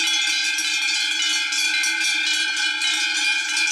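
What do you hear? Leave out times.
Cowbells on a grazing herd of cattle ringing together as the cows move, a steady overlapping clanging at several pitches with no break.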